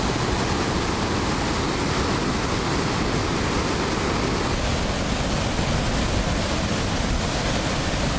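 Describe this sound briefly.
Loud, steady rush of a river waterfall: churning whitewater pouring over rocks in a gorge.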